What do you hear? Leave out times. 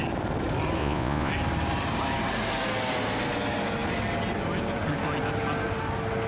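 Fire department helicopters flying low past the listener: a steady rotor and engine rumble.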